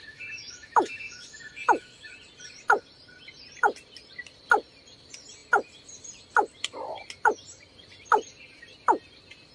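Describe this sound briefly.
Watercock calling.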